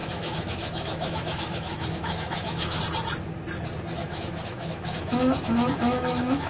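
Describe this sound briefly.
Manual toothbrush scrubbing teeth with a gritty paste of salt, baking soda and toothpaste, in fast back-and-forth strokes.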